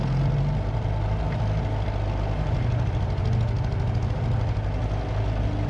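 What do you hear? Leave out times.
Suzuki 15 hp outboard motor running steadily under way, with a steady hiss of water and wind beneath it.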